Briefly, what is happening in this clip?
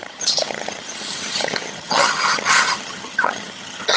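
Tabby kitten purring softly, held close to the microphone. Scattered short rustles and bumps come from fur and hands brushing against it.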